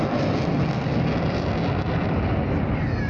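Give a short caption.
Loud, steady jet noise from a Eurofighter Typhoon's twin turbofan engines as the fighter flies past.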